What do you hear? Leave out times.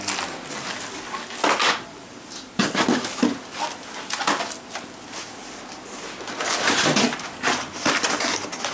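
Plastic shrink-wrap crinkling and being torn off a cardboard box, with the box's flaps handled, in irregular rustling bursts and a few sharp snaps.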